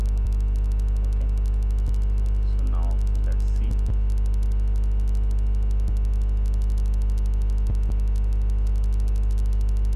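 Steady electrical mains hum with a low buzz of overtones, picked up on the recording, with a few faint ticks at irregular intervals.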